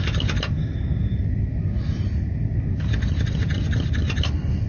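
Vacuum brake bleeder drawing brake fluid mixed with air through an opened drum-brake bleeder valve into a clear hose, making a fast crackling tick. The ticking stops about half a second in, then comes back more faintly later on, with one sharper click near the end.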